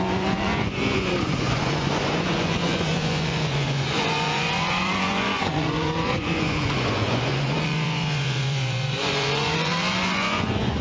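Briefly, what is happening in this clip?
Yamaha MT-09 SP's inline-three engine running under load at track speed, with steady wind rush over the microphone.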